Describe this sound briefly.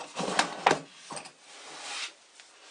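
A variable frequency drive's plastic-and-aluminium housing handled and set down on a wooden workbench.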